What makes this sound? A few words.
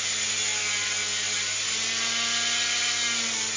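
rotary tool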